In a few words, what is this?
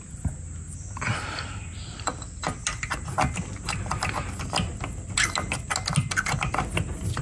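hand tool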